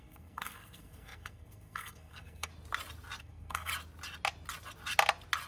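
Gloved hands working the ignition coil pack on top of a 1.4-litre turbo four-cylinder engine: a string of light clicks, taps and scrapes, loudest about four and a half seconds in, over a low steady hum.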